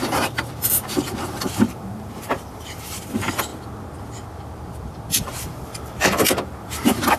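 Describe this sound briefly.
Irregular clicks, rattles and plastic knocks of hands handling wiring and parts in a truck's engine bay.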